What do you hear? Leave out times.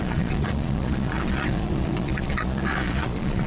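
Close-up mouth sounds of a person chewing a soft, frosted cinnamon roll.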